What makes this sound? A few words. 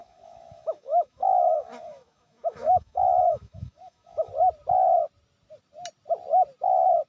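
dove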